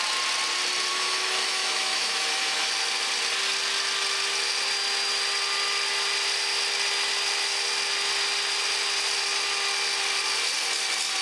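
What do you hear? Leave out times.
A 10-inch Harbor Freight table saw with an 84-tooth Freud Diablo non-ferrous blade, running at full speed with a steady high whine.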